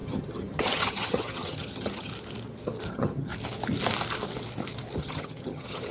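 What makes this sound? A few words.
food wrapper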